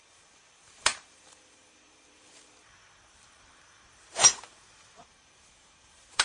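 Three sharp hits, about a second in, halfway through and near the end; the middle one is the loudest and rings a little longer. A faint low steady hum is heard briefly after the first hit.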